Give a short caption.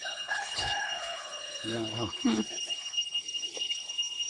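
A rooster crowing.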